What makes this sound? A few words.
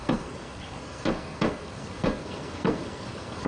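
hammer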